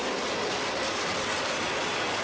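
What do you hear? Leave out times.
Freight cars of a mixed manifest train rolling past at close range: steel wheels running on the rails in a loud, steady, unbroken noise.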